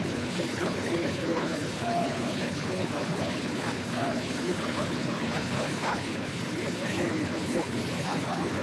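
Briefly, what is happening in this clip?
A fishing boat's inboard engine running steadily while the boat is under way, heard from inside the wheelhouse, with the wash of the sea along the hull.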